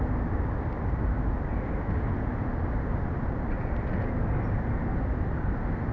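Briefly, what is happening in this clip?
Steady rumbling noise on a small cat-collar camera's microphone, uneven in the low end, with a faint high steady whine from the camera.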